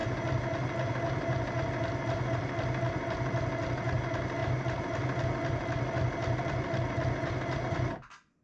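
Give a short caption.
Small electric mini sewing machine stitching a straight seam through fabric.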